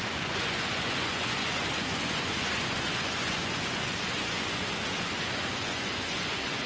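Whitewater rapids rushing over rock ledges in a river: a loud, steady rush of falling water.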